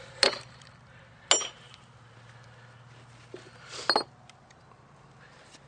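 Two ringing metallic strikes of a hammer on steel splitting wedges driven into a maple log, about a second apart, then a metallic clank about four seconds in.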